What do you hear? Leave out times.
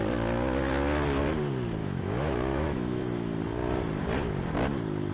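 YCF pit bike's single-cylinder four-stroke engine revving hard and falling back over and over as it is ridden around a motocross track, picked up close on the rider's helmet. Knocks and rattles from the bike run alongside the engine.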